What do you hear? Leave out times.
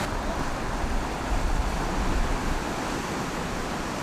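Ocean surf breaking and washing, a steady rushing noise.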